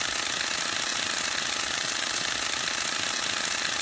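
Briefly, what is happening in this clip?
Canon EOS-1D X Mark II firing a continuous high-speed burst: the mirror and shutter cycle in a rapid, unbroken mechanical clatter at a steady rate.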